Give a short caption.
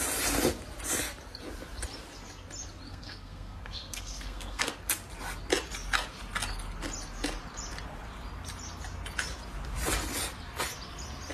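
A person eating stir-fried rice noodles close to the microphone: wet chewing and lip smacks with many short clicks, and two longer slurps as noodles are sucked in.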